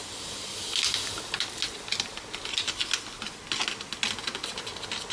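Foil sachet crinkling in the hand as powder is shaken out of it into a plastic bottle: a run of irregular sharp crackles and clicks, starting about half a second in.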